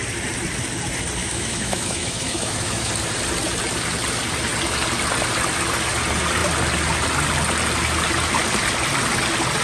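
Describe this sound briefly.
Water splashing and trickling steadily from spouts into a backyard koi pond, growing gradually louder.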